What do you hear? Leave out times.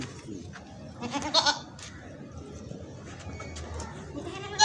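Goat bleating.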